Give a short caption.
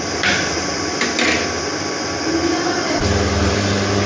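A kitchen knife strikes a plastic chopping board a few times as vegetables are cut, giving sharp, irregular taps.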